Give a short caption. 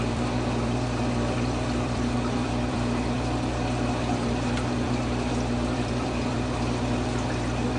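Water running steadily through a large aquarium's water-change plumbing, over the steady low hum of the aquarium pump.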